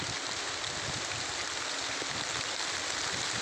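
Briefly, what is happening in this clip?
Light drizzle falling: a steady, even hiss, with a few soft low thumps.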